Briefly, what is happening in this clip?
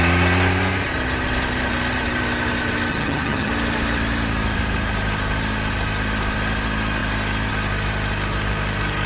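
Kawasaki Ninja H2 SX's supercharged inline-four engine on the move.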